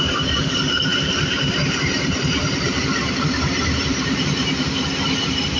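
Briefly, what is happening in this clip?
Pakistan Railways ZCU-20 diesel-electric locomotive's engine running steadily as it pulls a passenger train slowly away from the platform, with an even drone and steady tones.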